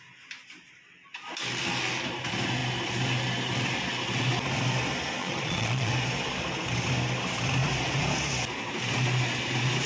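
Hero Honda CBZ's single-cylinder four-stroke engine starting: a few faint clicks, then it catches about a second in and keeps running, its sound swelling and easing every second or two as the throttle is worked.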